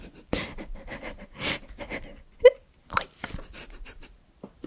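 Soft breaths and mouth sounds close to the microphone, with one short rising squeak about two and a half seconds in.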